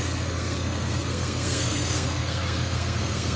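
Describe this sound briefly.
Haas VF-2SS machining center running a spindle test program, with a steady low hum.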